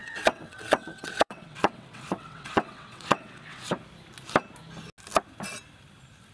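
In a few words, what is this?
cleaver chopping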